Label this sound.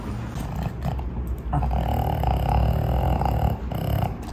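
dog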